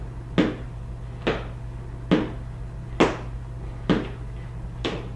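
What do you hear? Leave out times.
A person's feet landing on a wooden floor during standing elbow-to-knee crunches, alternating legs.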